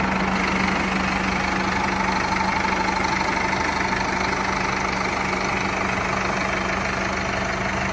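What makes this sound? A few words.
tractor engine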